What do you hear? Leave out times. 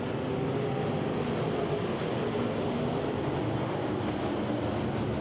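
Engines of a pack of dirt-track bomber-class stock cars running together, a thick engine drone with pitches rising and falling as the cars pass.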